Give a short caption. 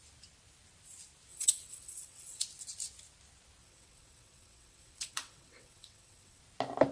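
Scissors snipping the tip of a plastic piping bag filled with slime.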